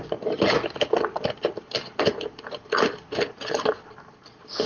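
Small rocks being put into the cut-off bottom of a plastic 2-liter bottle, making irregular clicks and knocks as they hit the plastic and each other.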